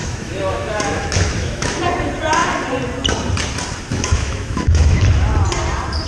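Badminton rally on a wooden gym floor: sharp cracks of rackets striking the shuttlecock, sneaker squeaks and footfalls, with one heavy thud about four and a half seconds in. Voices chatter in the echoing hall.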